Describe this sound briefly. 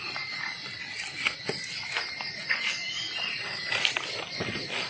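Small knife digging and scraping in gritty soil and dry leaf litter.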